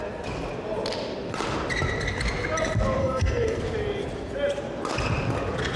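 Badminton rally: sharp racket strikes on a shuttlecock, four in all, spaced irregularly, with short shoe squeaks on the court floor between them.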